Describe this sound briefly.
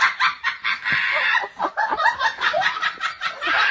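Shrill, cackling laughter in rapid bursts, close to a hen's clucking.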